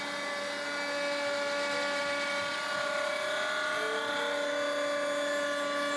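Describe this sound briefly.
Small variable-speed laminate router on a homemade CNC machine running at a steady high whine while cutting into a pine board.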